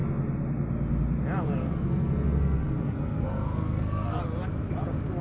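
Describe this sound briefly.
City bus engine running, heard from inside the passenger cabin.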